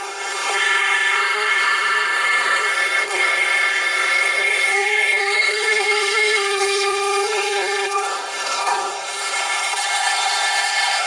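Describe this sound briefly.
The 1.5 kW spindle of a CNC router runs at high speed while its bit cuts shallow curved grooves into a fibreboard sheet. It makes a loud, steady high-pitched whine with many overtones.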